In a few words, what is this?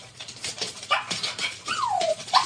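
dog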